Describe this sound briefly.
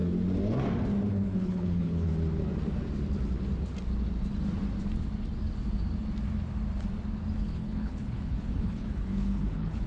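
City street traffic: a steady low rumble of car engines and tyres.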